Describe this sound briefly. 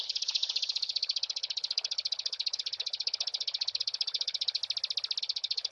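Bar-winged prinia (ciblek) singing.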